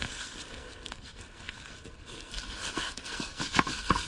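Footsteps on the forest floor: a few irregular light crunches and knocks, coming more often after about two and a half seconds.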